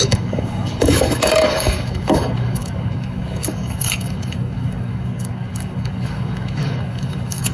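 A few sharp clicks and a short metallic clatter in the first couple of seconds, then a few faint ticks of hand work in the engine bay, over a steady low hum.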